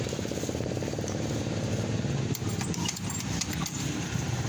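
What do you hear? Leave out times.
Intermittent clunks and knocks of a hand-lever french fry cutter as raw potatoes are pressed through its blades, over a steady rumble of street traffic and engines.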